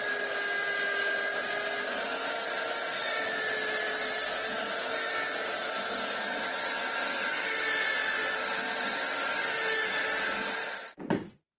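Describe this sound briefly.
Homemade table saw running and crosscutting plywood panels on a crosscut sled, a steady whine under the cutting noise.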